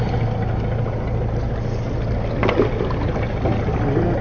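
Steady low motor hum with water lapping at the rocks at the sea's edge; a brief faint knock or voice about two and a half seconds in.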